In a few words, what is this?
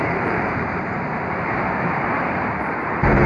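road traffic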